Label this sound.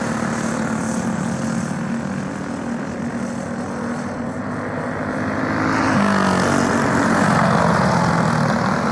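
go-kart engine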